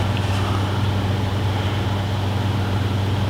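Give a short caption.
Steady low hum of room background noise, like a fan or mains hum.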